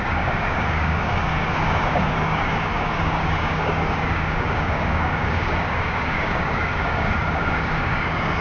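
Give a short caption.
Steady drone of road traffic, with a low hum that shifts slightly now and then.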